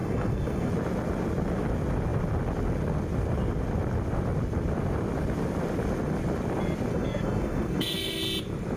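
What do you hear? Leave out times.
Steady rush of wind and road noise from a motorbike riding along, with a horn honking three short times.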